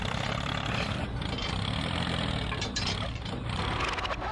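Tractor engine running steadily with a low, even rumble.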